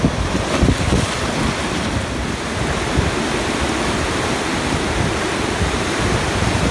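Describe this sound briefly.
A muddy river in spate rushing hard over and around boulders: a steady, loud wash of turbulent water.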